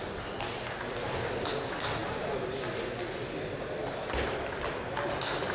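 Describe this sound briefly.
Table tennis balls clicking off bats and tables in a rally, with clicks from other tables and voices from around the hall behind them.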